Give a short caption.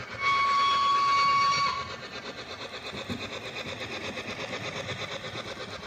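Model steam locomotive's DCC sound decoder playing a steam whistle: two steady blasts at one pitch.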